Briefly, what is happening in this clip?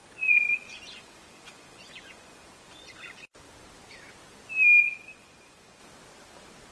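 White-bellied nothura (codorna-do-nordeste) calling.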